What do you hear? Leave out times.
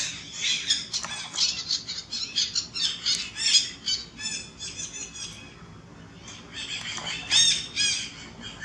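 Birds squawking and chattering in repeated bursts of rapid calls.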